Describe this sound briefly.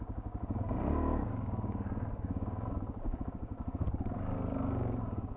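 Suzuki DR-Z400's single-cylinder four-stroke engine running as the dual-sport bike is ridden off-road, its revs rising and falling with the throttle.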